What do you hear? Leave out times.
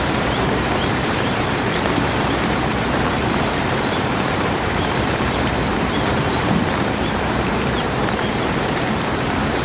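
Steady rain falling, with small drop ticks scattered through it.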